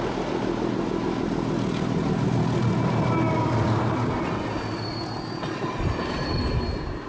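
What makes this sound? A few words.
diesel locomotive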